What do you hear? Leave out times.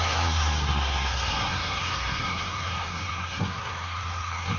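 HMT tractor's diesel engine working hard under a heavy sugarcane load, mixed with a backhoe loader's diesel engine; the engine pitch rises and falls as they pull and push.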